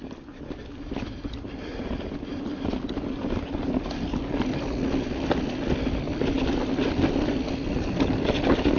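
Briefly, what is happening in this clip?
Full-suspension mountain bike (Giant Trance Advanced) descending a dirt trail at speed: a continuous rush of knobby tyres and wind, with the chain and frame rattling and clicking over roots and rocks.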